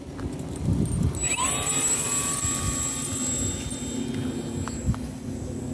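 Radio-controlled Carbon Cub model airplane's motor whining. About one and a half seconds in it sweeps up in pitch, then holds a steady high whine until near the end, over low wind rumble on the microphone.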